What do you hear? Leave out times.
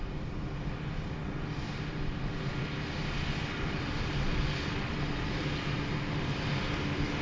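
John Deere tractor pulling a hay merger through windrowed alfalfa.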